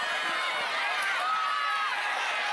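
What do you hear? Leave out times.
Football crowd in the stands shouting and cheering through a play, many voices at once.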